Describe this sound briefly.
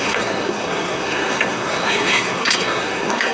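Silicone spatula pressing and smoothing a thick halwa-like sweet mixture into a steel tin, knocking against the metal in a few sharp clicks.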